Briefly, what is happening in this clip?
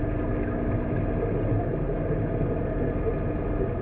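Steady machine hum of an aquarium tank's water pumps and filtration, heard through the water: two constant low tones over an even rushing noise.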